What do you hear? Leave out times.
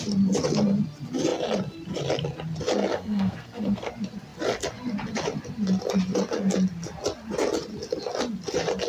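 A knife cutting and scraping into a raw pumpkin: many short, irregular crunching strokes as the blade works through the flesh.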